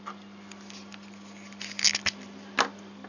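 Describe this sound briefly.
Scattered clicks, taps and rustles as multimeter test leads and clip probes are handled and fastened inside a metal tube-radio chassis, over a steady low hum.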